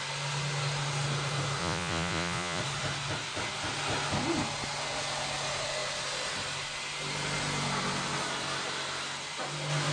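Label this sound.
blower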